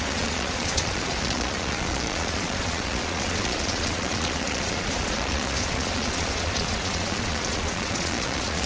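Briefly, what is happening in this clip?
Steady heavy rain falling on a wet concrete path and grass: an even hiss with scattered drop ticks.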